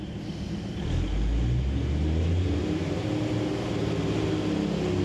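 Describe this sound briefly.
Diesel railcar train pulling out.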